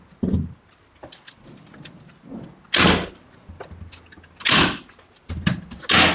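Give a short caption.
Steel mesh being fitted into a heater box.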